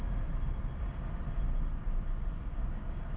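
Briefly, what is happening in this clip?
A car driving on city streets: a steady low rumble of engine and road noise, with the engine's pitch rising and falling faintly a few times.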